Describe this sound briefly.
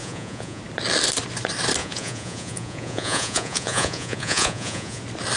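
Hand chisel cutting into a basswood block: a series of short, sharp cracks and snaps as the blade bites and chips break off.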